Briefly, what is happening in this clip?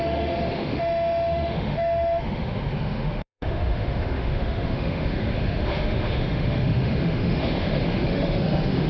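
Electric multiple unit trains passing close by, with steady rail running noise and an electric motor whine.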